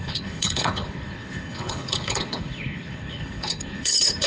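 A wrench working the adjustment screw on a Husky round-bar weight-distributing hitch, turning it in to tilt the head and lift the spring bars: sharp metal clicks and clinks come in small clusters. About four seconds in there is a louder metallic clatter.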